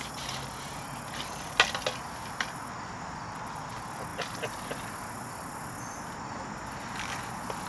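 Insects, likely crickets, chirring steadily in a high band, with a few scattered sharp clicks and knocks from fishing tackle being handled.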